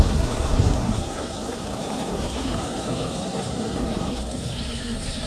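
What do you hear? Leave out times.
Water running steadily from a tap.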